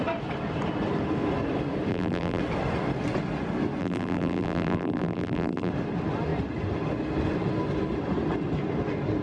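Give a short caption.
Pakistan Railways passenger coaches rolling past at close range: a steady rumble and clatter of steel wheels on the rails.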